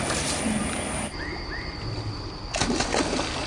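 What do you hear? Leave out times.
A large snakehead fish, speared by a slingshot dart that has lodged on one side only, thrashing at the surface of a stream on the line.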